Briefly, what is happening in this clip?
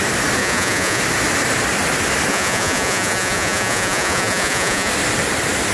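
Creek water pouring over rock chutes and small waterfalls: a steady, loud rush. The creek is running high and fast after a day of rain.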